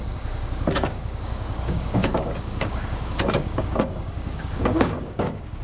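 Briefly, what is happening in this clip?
Ready-mix concrete mixer truck's diesel engine running steadily.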